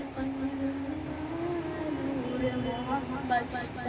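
A boy singing a naat without accompaniment, drawing out long held notes that step slowly up and down in pitch, with no clear words.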